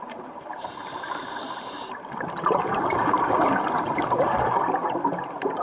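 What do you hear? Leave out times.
Scuba diver breathing through a regulator underwater: a brief hiss on each inhalation.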